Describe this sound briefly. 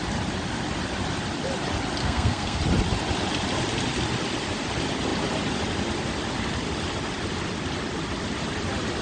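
Hurricane rain pouring down and wind blowing hard through the trees in a steady rush.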